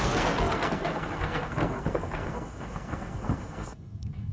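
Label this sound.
thunder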